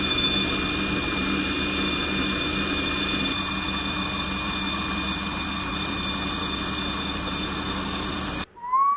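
A metal lathe runs steadily with its tool cutting an aluminium AN16 weld-on port to enlarge the hole, giving an even motor-and-gear hum with steady tones over cutting hiss. The sound cuts off abruptly near the end, and a short rising whistle-like tone follows.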